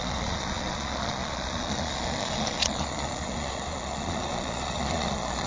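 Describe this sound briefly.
Recovery truck's engine running with a steady low hum while its winch draws a broken-down hatchback up the flatbed ramp, with a few light clanks.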